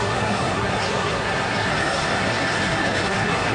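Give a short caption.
Steady jet aircraft engine noise on the ramp.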